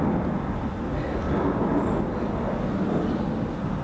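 Ford Mustang GT's 5.0 V8 idling steadily through a custom-made stainless-steel sport exhaust, a low, even rumble.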